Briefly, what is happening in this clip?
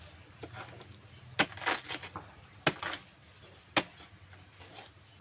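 Machete chopping through a banana trunk laid on a board.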